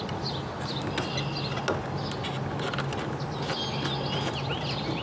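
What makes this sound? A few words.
pliers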